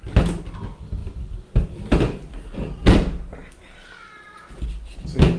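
Knocks and clunks of a graphics card's circuit board and its metal cooler and shroud being pulled apart and set down on a table, about five sharp knocks.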